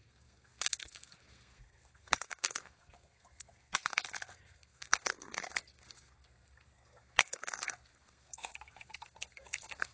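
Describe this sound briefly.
Chunks of ice breaking and clinking against a concrete sidewalk, in about eight separate bursts of cracking and skittering fragments.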